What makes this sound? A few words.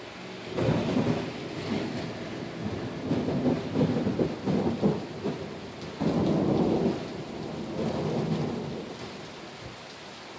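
thunderstorm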